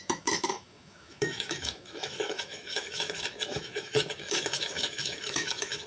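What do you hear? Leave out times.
Metal spoon stirring glue slime in a glass bowl, scraping and clinking against the glass in two long stretches, with a few sharp clinks between them as the spoon knocks on glass.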